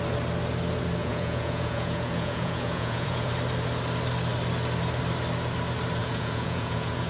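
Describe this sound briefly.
Combine harvester running while cutting wheat: a steady engine hum with machinery noise, holding one pitch.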